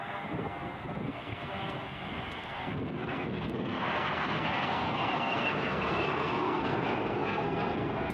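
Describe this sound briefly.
Airbus A320-211 airliner's CFM56 engines at takeoff thrust as it lifts off and climbs past.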